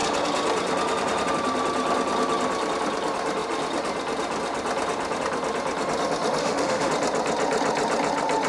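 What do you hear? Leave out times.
Singer EM9305 embroidery machine stitching out a design, the needle bar running under its motor.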